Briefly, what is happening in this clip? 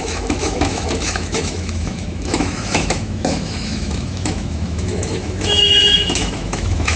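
Spatula scraping and tapping against a cooking pan as a thick sugar, milk and flour mixture is stirred, a run of irregular clicks and scrapes over a low steady hum.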